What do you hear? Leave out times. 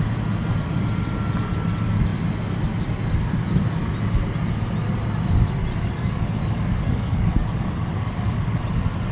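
Boeing 767's jet engines running at low power as the airliner taxis slowly: a steady low rumble with a thin, constant high whine over it.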